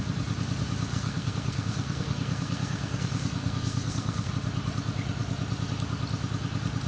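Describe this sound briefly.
A small engine running steadily at idle: an unchanging low hum with a fast, even pulse, and a few faint ticks above it.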